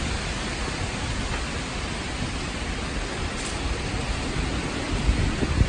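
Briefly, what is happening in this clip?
Heavy rain and strong gusting wind of a severe thunderstorm, the winds believed to be a downburst.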